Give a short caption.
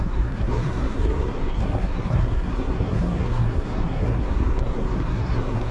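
Steady road noise of a car driving at highway speed: a continuous low rumble of tyres and engine with a hiss above it.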